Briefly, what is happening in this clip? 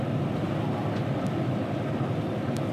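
Interior noise of a Yamako highway bus on the move: a steady low rumble of engine and road noise.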